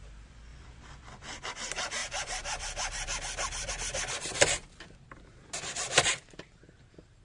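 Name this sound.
hacksaw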